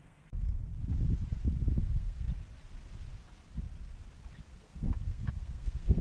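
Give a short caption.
Wind buffeting the microphone: a low, gusty rumble that drops away and returns abruptly, with a few faint knocks.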